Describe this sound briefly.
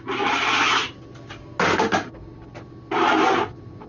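Badminton string being pulled hand over hand through the racket frame's holes.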